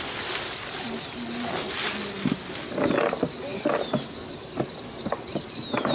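Peanut pods being picked off uprooted peanut plants by hand: a few short sharp snaps and rustles of the vines from about three seconds in, over a steady high insect drone, with short falling bird chirps near the end.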